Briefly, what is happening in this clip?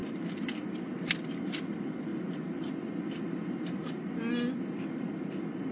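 Crisp crunching clicks of a crunchy dill pickle being chewed, over the steady low hum of a car's air conditioning.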